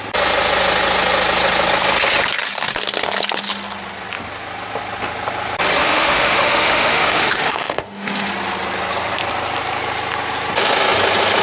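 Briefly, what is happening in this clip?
A car tyre rolling over plastic toy vehicles and crushing them, with loud cracking and crunching of breaking plastic, repeated several times over the steady running of the car's engine.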